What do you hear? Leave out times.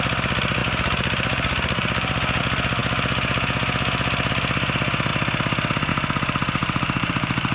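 Single-cylinder diesel engine of a Kubota two-wheel walking tractor running steadily with a chugging knock.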